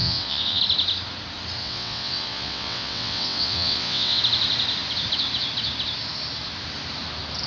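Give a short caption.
Small birds singing outdoors.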